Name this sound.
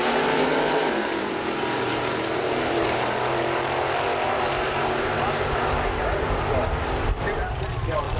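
drag racing car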